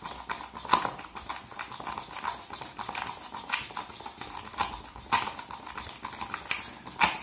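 A hand-held utensil beating instant coffee in a clear plastic container, clicking against the container's sides in quick, irregular strokes, about two to three a second. This is hand-whipping dalgona coffee until it thickens into foam.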